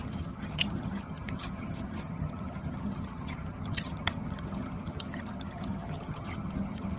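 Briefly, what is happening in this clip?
Clear slime with blue foam clay and blue beads worked in, squeezed and kneaded by hand: many small crackles and clicks of foam beads popping, with soft squishing, over a steady low hum.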